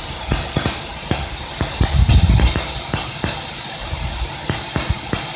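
The homemade Peltier fridge's cooling fan running with a steady hum. Over it come scattered sharp clicks and a brief cluster of louder low knocks about two seconds in.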